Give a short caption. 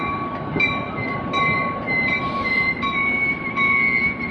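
NJ Transit commuter train braking to a stop at a station platform.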